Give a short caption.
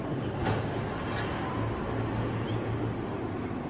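A steady low engine hum over a noisy background.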